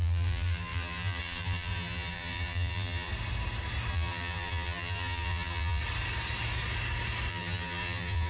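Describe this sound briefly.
Freight train cars rolling past with a steady low rumble.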